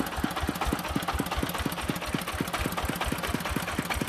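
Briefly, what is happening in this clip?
Single-cylinder diesel engine of a công nông farm truck running with a fast, even thudding beat.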